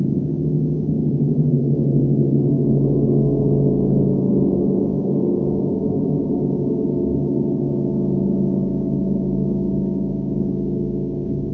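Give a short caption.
Frosted crystal singing bowls ringing together in several overlapping sustained tones that swell and fade slowly, with no distinct strikes.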